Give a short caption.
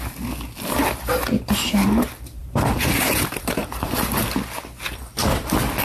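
A bag being handled and opened by hand: irregular rustling and scraping with sharp clicks and knocks.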